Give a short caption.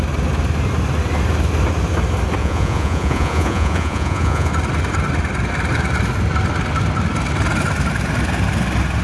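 CC206 diesel-electric locomotive running light.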